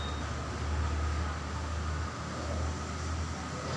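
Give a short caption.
Steady low rumble of road traffic and engines, with a few sharp metal knocks, about three, from the motorcycles being moved on the truck's steel cargo frame.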